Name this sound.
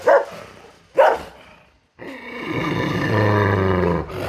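dog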